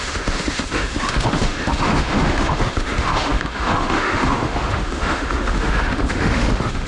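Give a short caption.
Edges scraping and chattering over firm snow during a run downhill, in a dense, irregular clatter, with wind rumbling on the microphone.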